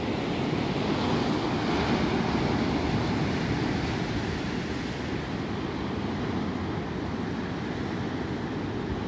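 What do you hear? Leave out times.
Black Sea surf breaking and washing onto a boulder-lined shore.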